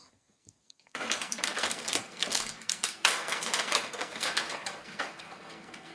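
A packet crinkling and crackling as it is handled. It starts suddenly about a second in as a dense run of sharp crackles and goes on, a little softer near the end.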